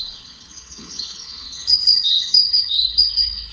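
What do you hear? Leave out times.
Small songbirds singing.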